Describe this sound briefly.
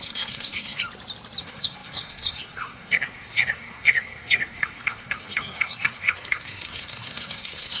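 Songbirds singing.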